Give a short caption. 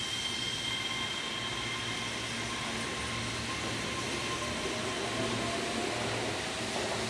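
Keihan 10000 series seven-car electric train pulling out of the station and accelerating past: the traction motors' whine climbs in pitch while wheel and rail noise builds, with brief high wheel squeals.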